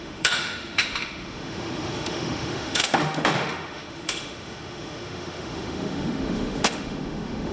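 Hammer blows on a hot carving axe blade during forging: a handful of separate sharp metal-on-metal strikes, with a quick cluster of several about three seconds in and a last single strike near the end, over a steady low hum.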